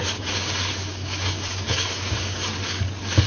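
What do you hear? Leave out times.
Kitchen knife slicing raw pork on a wooden cutting board: irregular taps and scrapes of the blade against the board, with the crinkle of plastic food-prep gloves. A low steady hum runs underneath.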